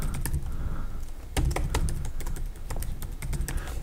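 Computer keyboard keys clicking in quick, irregular keystrokes as a password is typed in twice.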